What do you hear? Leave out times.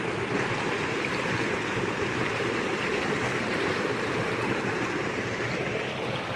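Water rushing steadily through a narrow concrete irrigation channel.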